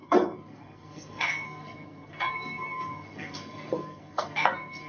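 Cutlery and plates handled while serving and starting to eat: a handful of light clinks and knocks at irregular spacing, the first the loudest, over a faint steady high ringing tone.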